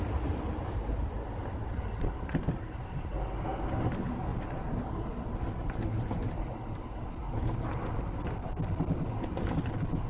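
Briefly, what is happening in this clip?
Toei Shinjuku Line subway train running through a tunnel: a steady, loud rumble of wheels on the rails.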